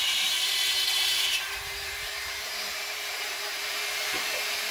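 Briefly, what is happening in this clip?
Handheld rotary cut-out tool (spiral saw) running at full speed, its bit routing through ceiling drywall as it is guided around an edge.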